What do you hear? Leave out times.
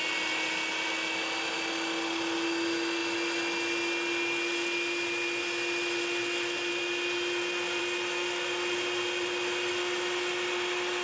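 Electric meat grinder motor running steadily while it pushes food out through the grinding plate.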